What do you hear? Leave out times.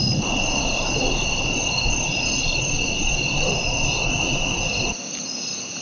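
Steady high-pitched trilling chorus of insects in a field.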